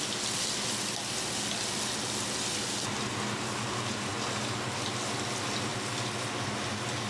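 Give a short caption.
Hotteok frying in oil on a griddle: a steady sizzle with a few clicks of utensils over a low steady hum.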